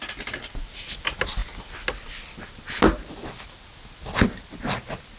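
Handling noise on a wooden desk: light taps and rustles, one sharp knock about two and a half seconds in and two softer knocks near the end.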